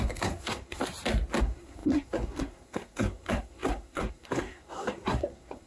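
Irregular, quiet clicks and taps, about three or four a second, from a kitten's claws catching on a woven mat as it grabs and kicks a small toy; they stop near the end.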